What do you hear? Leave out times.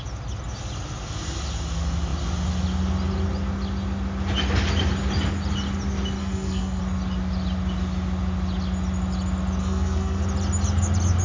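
Diesel engine of a TasRail TR class locomotive running at idle with a low rumble.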